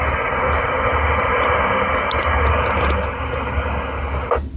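Mobile FM ham radio speaker hissing steadily as the repeater's carrier hangs open with no one talking, cut off about four and a half seconds in by a short squelch-tail crash as the repeater drops.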